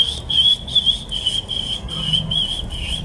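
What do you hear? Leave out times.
Fledgling Eurasian tree sparrows (maya) cheeping.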